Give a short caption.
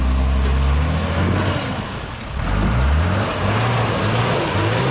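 Nissan GQ Patrol's turbocharged TD42 diesel six climbing a rutted gully.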